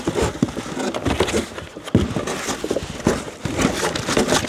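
Plastic and cardboard packaging rustling and crinkling as hands rummage through a box of wrapped furniture parts, with a couple of sharp knocks, the sharpest about two seconds in.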